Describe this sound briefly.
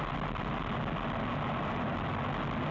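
Steady loud rush of wind and road noise on a bike-mounted camera while riding an e-bike along a road, with a faint steady hum underneath. It holds unchanged throughout.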